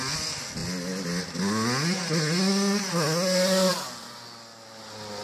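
Dirt bike engine revving hard and climbing in pitch several times as the bike accelerates past, loudest about three and a half seconds in. The pitch then drops and the sound fades as the bike rides away.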